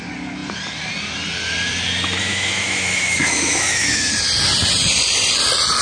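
Traxxas 4Tec 2.0 electric RC car on 6S power approaching at high speed and passing close by: a thin motor whine over rushing tyre noise that grows steadily louder, loudest just before the end, then starts to drop away.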